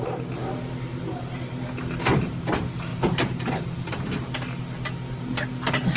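Clicks and light knocks of coaxial cable connectors and calibration parts being handled at a network analyzer's test ports: one sharp click about one and a half seconds in, then a run of smaller taps and clicks, over a steady low hum.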